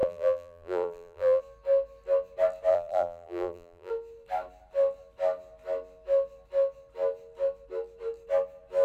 wasserorchester, pumporgel 01
H2Orchester des Mobilen Musik Museums - Instrument Pumporgel - temporärer Standort - VW Autostadt
weitere Informationen unter